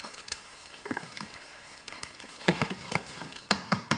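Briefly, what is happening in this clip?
Chicken sizzling in a pan on the stove at medium heat.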